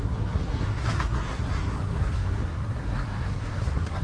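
Busy street-market ambience: a steady low rumble with scattered clicks and clatter.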